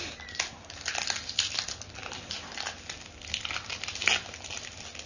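Foil wrapper of a Pokémon trading-card booster pack crinkling and tearing as it is opened by hand, in an irregular run of crackles.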